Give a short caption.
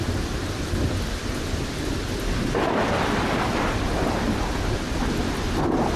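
Thunderstorm: steady rain with repeated deep rolls of thunder.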